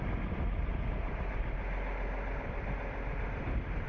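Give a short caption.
Heavy trucks running as they drive through shallow floodwater, a loud steady rumble of engines and water.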